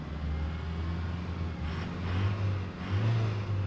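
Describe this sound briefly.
Toyota HiLux Rogue's 2.8-litre turbo-diesel four-cylinder running and revving, its pitch climbing and falling again and again.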